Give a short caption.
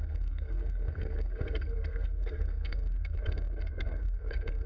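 Rutschebanen wooden roller coaster train running along its track: a steady low rumble of the wheels with a steady whine above it, unbroken throughout.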